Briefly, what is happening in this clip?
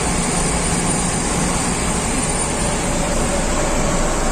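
Ship's air-conditioning plant machinery running: a steady, loud drone with a constant low hum and no pauses.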